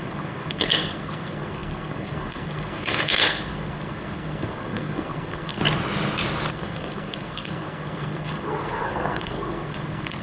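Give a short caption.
Light clicks and taps of plastic model-kit parts being handled.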